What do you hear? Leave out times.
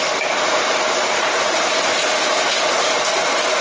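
A kitchen knife slicing a red onion on a cutting board, the blade tapping the board a handful of times, over a steady hiss from celery frying in a pan.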